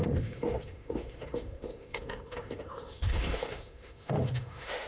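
Handling noise as a fish is brought in with a landing net: rustling and knocking from the net and its aluminium pole, with two dull thumps about three and four seconds in.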